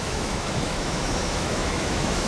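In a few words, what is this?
wind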